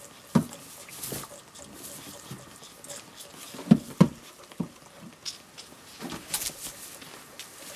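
Goat kids giving a few short, low calls, two of them in quick succession about three and a half seconds in, with rustling in the straw bedding.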